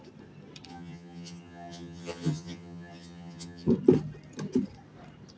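Small scissors cutting and scraping along the packing tape on a cardboard shipping box: faint, scattered clicks and scratches, with a cluster about three and a half seconds in and another near the end.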